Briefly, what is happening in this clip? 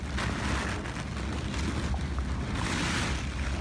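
A dog eating by hand and off the floor: faint chewing and licking, with soft noisy bursts and a few small clicks.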